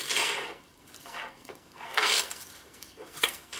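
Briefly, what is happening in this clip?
Handling noise from a helmet with a GoPro Hero 3 in its plastic housing on a front mount: irregular rubbing and scraping with small plastic clicks and knocks as it is turned in the hands.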